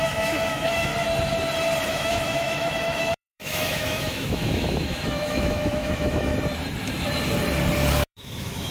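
Street traffic noise heard from a moving vehicle, with a long, steady horn blast held for several seconds that sounds again, weaker, after a break. The sound cuts out completely twice for a moment.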